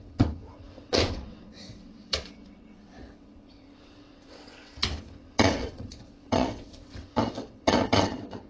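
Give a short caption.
Wire dog crate rattling and clanking in irregular bursts as a small dog stands up and paws against its gate, with scattered sharp knocks.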